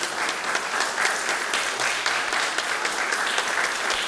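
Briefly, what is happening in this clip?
The last piano-and-cello note dies away into a brief hush.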